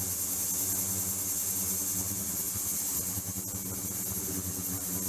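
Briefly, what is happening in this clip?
Ultrasonic cleaning tank running with its microbubble-generating liquid circulation system: a steady hum made of several fixed low tones.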